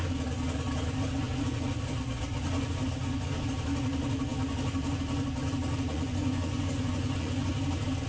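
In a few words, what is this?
car engine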